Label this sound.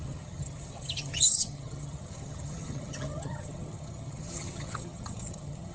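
animal calls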